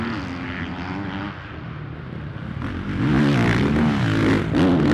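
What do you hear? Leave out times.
Supercross dirt bikes' four-stroke engines revving hard and falling back as riders power through deep sand corners, several bikes at once, the loudness swelling and dropping as they pass.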